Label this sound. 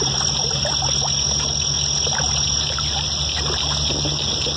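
fish splash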